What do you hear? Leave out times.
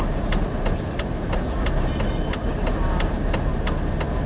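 A car's turn-signal indicator clicking steadily and evenly inside the cabin of a car stopped at an intersection.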